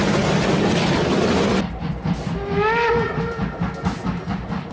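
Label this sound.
steam locomotive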